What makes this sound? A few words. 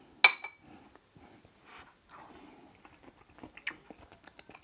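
eating soup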